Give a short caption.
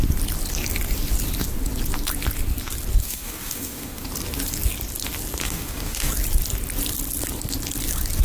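Oiled hands rubbing and pressing close to the microphone for an ASMR oil-massage sound, giving a faint, irregular run of soft wet clicks and crackles.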